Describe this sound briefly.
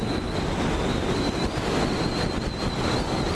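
A 125cc Sinnis Outlaw motorcycle being ridden at a steady cruise, its engine note under a heavy rush of wind on the microphone.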